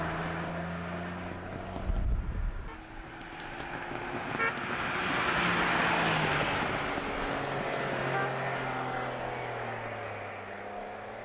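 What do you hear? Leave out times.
Renault Clio V6 engine running hard through a slalom, its revs rising and falling repeatedly with throttle lifts and gear changes.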